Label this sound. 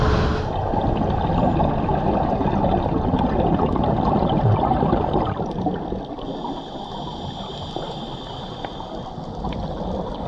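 scuba bubbles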